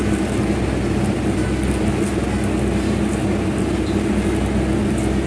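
A steady low mechanical hum with several even tones, running unchanged throughout.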